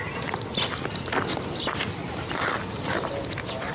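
Footsteps on a dirt road strewn with loose stones, coming at an uneven pace several times a second.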